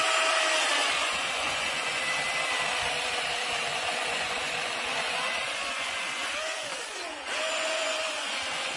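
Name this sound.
chainsaw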